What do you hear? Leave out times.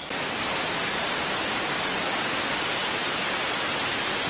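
MH-139 Grey Wolf helicopter (twin PT6C turboshafts) running with its rotor turning.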